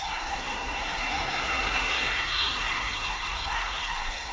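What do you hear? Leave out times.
Small motorcycle engine running as the bike is ridden over gravel.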